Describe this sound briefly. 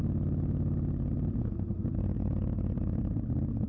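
Triumph Scrambler 1200 XC's parallel-twin engine, heard raw from the rider's seat.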